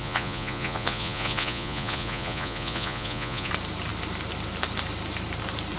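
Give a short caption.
Potato wedges and sticks frying in shallow oil in a frying pan: a steady sizzling hiss with scattered sharp pops and crackles.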